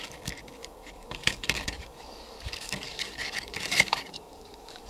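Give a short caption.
A slotted spatula scraping in a frying pan and hard taco shells crackling as fish filling is spooned into them, with scattered sharp clicks and taps.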